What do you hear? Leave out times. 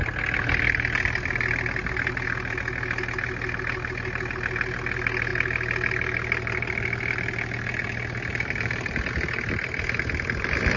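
Toyota 1HZ 4.2-litre inline-six diesel idling steadily at about 1,000 rpm shortly after a cold start.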